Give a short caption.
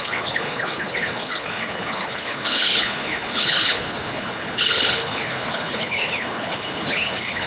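Chorus of songbirds.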